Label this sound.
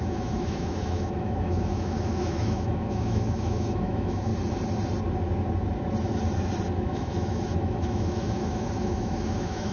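airbrush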